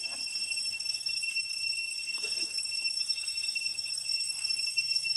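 A steady, high-pitched drone of cicadas, unbroken throughout, with a few faint brief rustles beneath it.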